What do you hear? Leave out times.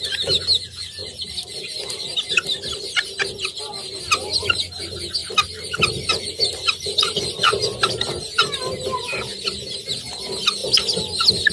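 A flock of young helmeted guinea fowl keets calling as they forage.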